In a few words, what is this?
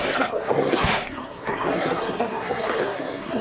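footsteps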